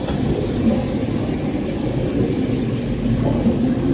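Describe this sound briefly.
Doppelmayr detachable chairlift terminal machinery running as the chair passes through the station: a steady mechanical rumble and whir from the wheels and rollers carrying the chair.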